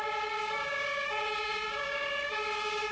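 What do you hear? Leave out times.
German fire engines' two-tone sirens (Martinshorn) alternating between a high and a low note. In the first part more than one siren overlaps over a low rumble.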